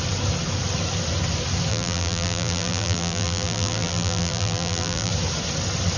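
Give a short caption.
Marinated beef slices sizzling steadily in bubbling butter in a nonstick frying pan, an even frying hiss with a steady low hum underneath.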